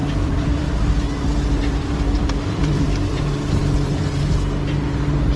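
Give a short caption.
Boat motor running steadily at cruising speed, with a constant hum and the rush of the churning wake.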